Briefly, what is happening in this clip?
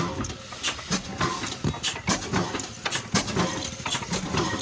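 Old single-cylinder stationary engine with a large flywheel.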